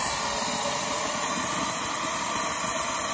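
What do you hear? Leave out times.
Kingtech K-70G4 model jet turbine running on the ground in an RC F-15, a steady high whine whose tones climb slowly in pitch as it spools.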